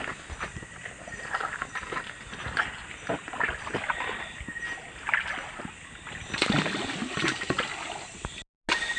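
People wading through shallow river water, with irregular sloshes and small splashes from their steps.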